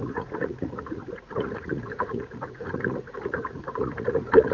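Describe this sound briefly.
Kayak paddling: irregular water splashing and trickling from paddle strokes on a pond.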